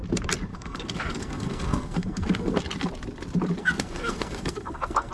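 Flock of chickens and roosters clucking in short low calls as they rush out of the coop, over many quick taps and flutters of feet and wings on the wooden ramp.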